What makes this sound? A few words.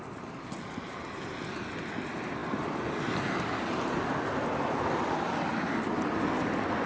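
traffic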